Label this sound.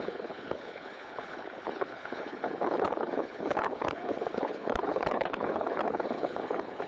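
vehicle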